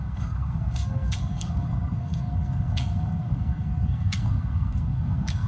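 Low, steady wind rumble on the microphone, with a scatter of sharp dry clicks and snaps from twigs and brush.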